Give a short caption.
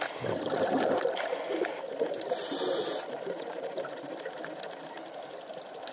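Scuba diver breathing through a regulator underwater: a short hiss on each breath and bursts of exhaled bubbles, about five breaths.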